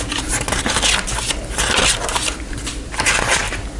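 Thin paper pages of a Filofax personal-size diary insert rustling and flapping as they are leafed through by hand: a run of short, soft rustles, with a sharper one about halfway through.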